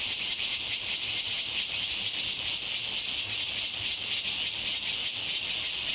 Rueisuei Township, Hualien County - Cicadas sound
Cicadas sound
Zoom H2n MS+XY